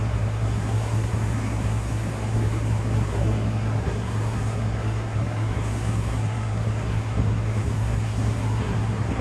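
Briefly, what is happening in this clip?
Boat engine running steadily with a constant low drone.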